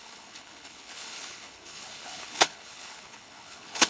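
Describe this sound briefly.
Sheaves of harvested rice beaten by hand against a slatted wooden threshing bench, knocking the grain loose.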